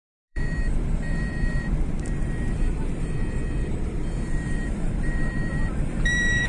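A car driving along a road, heard from inside the cabin: a steady rumble from the engine and tyres, with a dashboard warning chime beeping about once a second that grows louder near the end. An oncoming car whooshes past shortly before the end.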